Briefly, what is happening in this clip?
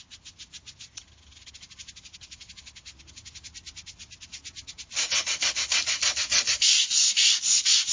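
Back-and-forth rubbing on a bare wooden tabletop.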